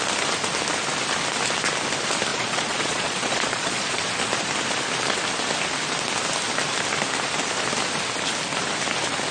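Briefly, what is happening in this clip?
Steady rainfall: a dense, even hiss of rain with many small drop ticks scattered through it.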